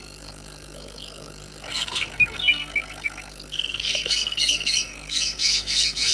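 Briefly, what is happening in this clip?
Wild birds chirping and calling.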